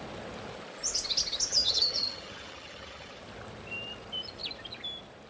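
Songbirds singing outdoors over a faint steady hiss of open-air ambience. A loud cluster of quick high chirps comes about half a second in, and a shorter phrase of whistled notes and chips comes near the end, as the sound fades out.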